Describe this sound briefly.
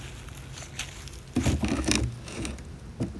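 A heavy wooden deep hive box full of bees being carried and set down onto another hive: footsteps.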